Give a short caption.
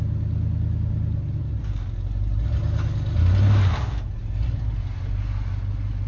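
A vehicle's engine running steadily.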